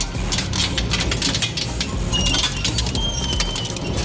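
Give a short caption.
A crushing machine breaking material: a dense run of cracking and splintering over a steady low rumble.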